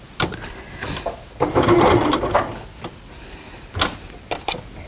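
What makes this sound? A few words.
sewing machine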